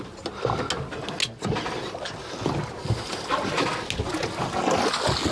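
Water slapping against the hull of a small boat at sea, with scattered clicks and knocks from fishing gear being handled; the sharpest click comes about one and a half seconds in.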